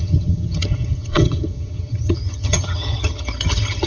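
Axe chopping dry firewood branches: a sharp, ringing strike about one and a half seconds in and another near the end, with lighter knocks of wood between.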